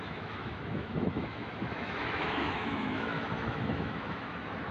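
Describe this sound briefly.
Road traffic passing close by.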